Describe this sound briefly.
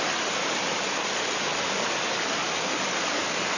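Shallow mountain river spilling over a low stepped weir and running across flat rocks: a steady, unbroken rush of water.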